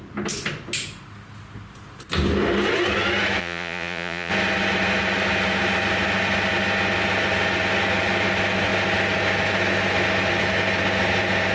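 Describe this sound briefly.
A few short knocks.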